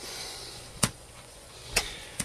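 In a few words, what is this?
handling noise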